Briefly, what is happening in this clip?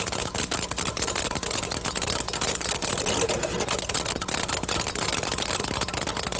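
Dense, irregular rapid clicking and crackling over a low steady hum.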